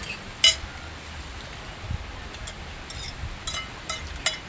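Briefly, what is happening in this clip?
Metal spoons clinking and scraping against plates as people eat, in scattered short clicks over a steady low background noise.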